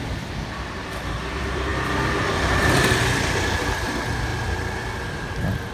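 A road vehicle passing by, its sound swelling to a peak about halfway through and then fading, with a faint steady whine.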